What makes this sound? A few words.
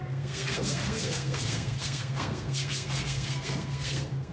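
painting canvas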